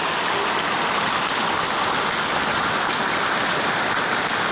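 Water jets of the Tyler Davidson Fountain splashing into its basin, a steady, even rush of falling water.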